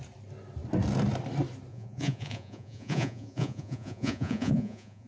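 A sharp knife cutting through a large raw winter squash: a string of irregular crunching, cracking strokes, the loudest one near the end.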